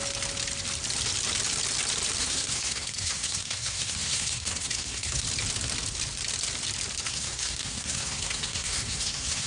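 A fire crackling and hissing, with a dense run of small pops, loudest about one and a half seconds in.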